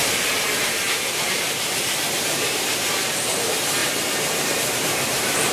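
Steam-powered sawmill at work, its saw bench driven by a Burrell traction engine: a steady high hiss with no distinct tones.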